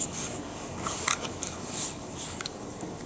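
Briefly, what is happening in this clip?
Scattered small clicks and scrapes of a metal Stanley retractable utility knife being handled, its lever and blade slider worked.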